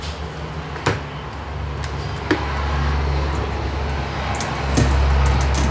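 A few light knocks and clicks as boiled corn cobs are lifted out of a metal bowl and set down on a plate, the loudest about five seconds in. A low steady rumble grows in from about three seconds in.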